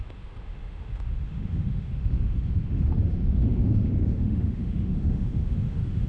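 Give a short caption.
Strong gusty wind buffeting the microphone: a heavy low rumble that swells and eases in gusts, with a few faint ticks above it.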